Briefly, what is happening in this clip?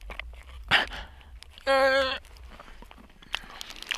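A man groaning and grunting without words while biting and chewing a Clif bar frozen hard as ice, with crunching bites.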